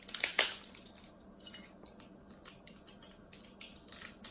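Cooked king crab leg being broken apart by hand: a quick run of shell cracks and snaps in the first second, then a few lighter cracks near the end.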